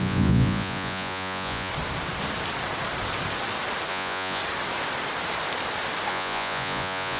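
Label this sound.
rain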